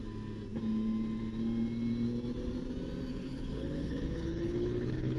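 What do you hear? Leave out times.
Nissan R32 Skyline's RB26 twin-turbo straight-six heard from inside the cabin under racing acceleration, its revs climbing toward about 7,000 rpm.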